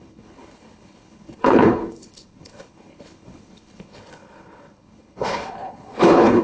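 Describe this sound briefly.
A hollow painted polycarbonate RC truck body being handled on a desk.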